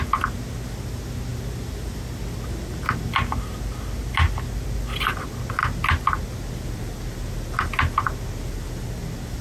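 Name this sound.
mechanical keyboard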